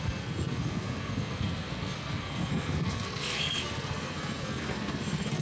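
Rumbling city street traffic heard while riding a bicycle, with a brief hissing squeal about three seconds in. The sound cuts off to silence near the end.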